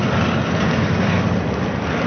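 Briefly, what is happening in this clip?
Double-stack intermodal container cars of a freight train rolling past: a steady rumble of wheels on rail, with scattered short clanks.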